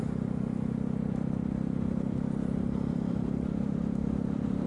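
Yamaha YZF-R125's single-cylinder four-stroke engine running at a steady cruise, an even, unchanging drone, with wind and road noise over the helmet-mounted camera.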